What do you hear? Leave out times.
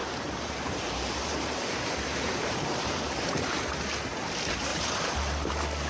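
River water rushing in a steady, noisy wash that grows slowly louder, with wind rumbling on the microphone.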